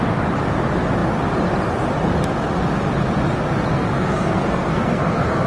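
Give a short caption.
Steady outdoor background rumble, with a few faint high chirps and two soft clicks.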